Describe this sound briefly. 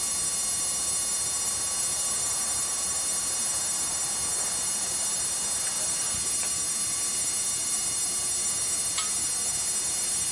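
Steady hiss and high whine of an old camcorder's own recording noise.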